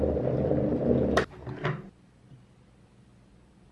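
Electric kettle rumbling as it comes to the boil, then its switch snaps off with a sharp click about one and a half seconds in, followed by a second, lighter click half a second later.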